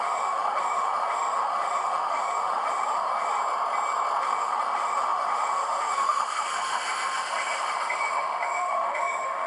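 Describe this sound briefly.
Model-train sound decoder playing a diesel switcher's engine through a tiny sugar cube speaker in an HO-scale SW1500.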